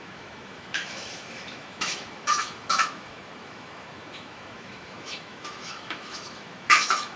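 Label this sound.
kitchen utensils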